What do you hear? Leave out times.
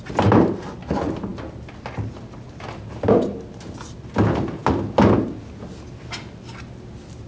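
Heavy thumps and knocks as the washer's tub weights are set in place.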